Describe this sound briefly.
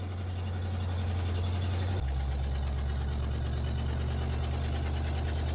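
1950 Ford F1 pickup's 8BA flathead V8 running steadily as the truck is driven.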